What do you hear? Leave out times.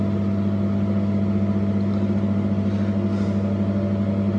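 A steady low electrical hum, like a small motor or fan running, with a few faint clicks and rustles of hair being handled and pinned.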